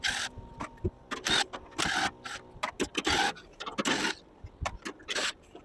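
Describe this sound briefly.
Cordless driver spinning out sheet-metal screws from a generator's enclosure panels in short bursts, among many clicks and clanks of tools, screws and panels being handled.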